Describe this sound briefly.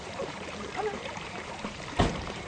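Steady rushing background noise, like running water.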